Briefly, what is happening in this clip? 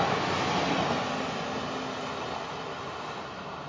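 730ML diesel multiple unit approaching on the track, its wheels clicking over rail joints.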